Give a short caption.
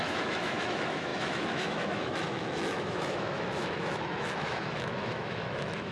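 Jet aircraft flying an aerobatic display, its engine noise loud and continuous. The sound swells and fades as it passes.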